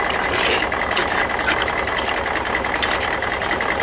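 Steady background hiss with a few faint clicks as a die-cast toy truck is handled and set down on a tabletop.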